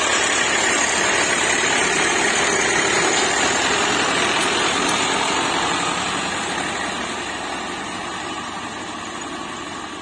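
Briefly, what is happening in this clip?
Tractor engine running steadily.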